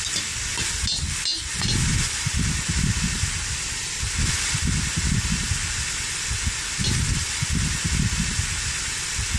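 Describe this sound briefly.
Minced meat sizzling in hot oil in a cast-iron kazan, with a steel slotted spoon scraping and clinking against the pot as it is stirred.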